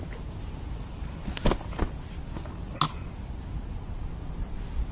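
A small common carp flapping on an unhooking mat, giving a few sharp slaps in the first three seconds over a low steady rumble.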